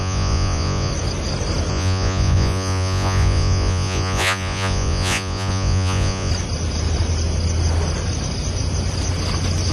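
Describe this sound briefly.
Night-time insect chorus, a steady high-pitched trilling, with a few scattered clicks and rustles from people walking through the vegetation.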